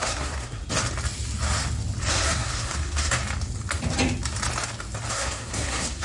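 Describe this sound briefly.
Crisp besan sev rustling and crackling in irregular bursts as hands toss and crumble it over a steel plate.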